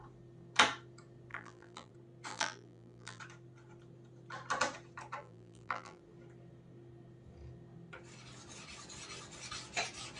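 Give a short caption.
Sharpening stone on the guide rod of a homemade knife-sharpening jig working against steel.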